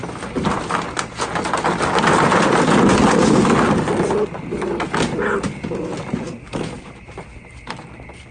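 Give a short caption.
Plastic ball-pit balls clattering and rustling in a plastic wading pool as Golden Retriever puppies scramble and wrestle through them.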